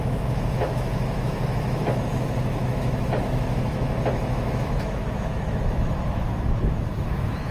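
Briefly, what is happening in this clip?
Heavy rotator tow truck's diesel engine running steadily with a low hum.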